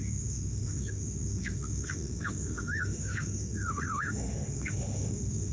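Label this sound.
birds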